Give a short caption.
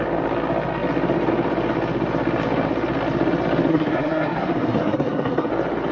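Mil Mi-8-family transport helicopter hovering low overhead, its main rotor and twin turbine engines running with a steady, unchanging loud drone.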